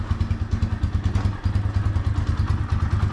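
Motorcycle engine idling, a steady, fast run of low exhaust pulses.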